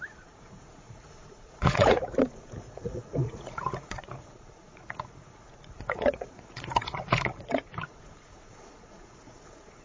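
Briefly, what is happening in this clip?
Small sea waves splashing and sloshing around a camera held at the water's surface, the microphone at times washed over.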